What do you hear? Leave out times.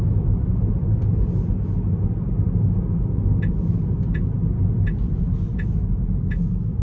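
Steady road and tyre rumble inside a Tesla's cabin.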